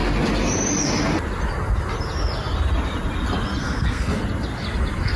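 A few short, high bird chirps over a low, uneven rumble; the background hiss drops suddenly about one and a half seconds in.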